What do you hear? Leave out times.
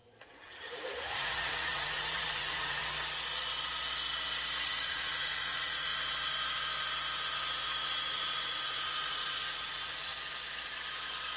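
A few clicks.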